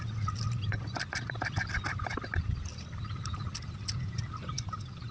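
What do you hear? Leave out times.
Knife blade tapping on a wooden cutting board while slicing small green chilies and shallots.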